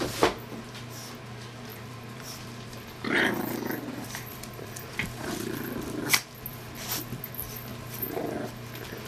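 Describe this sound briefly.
French bulldog puppies growling in play while tussling over ribbon, in three short growls with a few light clicks between them, over a low steady hum.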